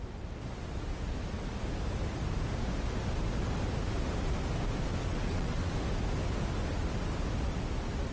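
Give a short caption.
Simulated ocean-wave sound made from shaped noise.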